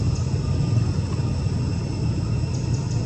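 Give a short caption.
Steady low outdoor rumble, like traffic or machinery in the distance.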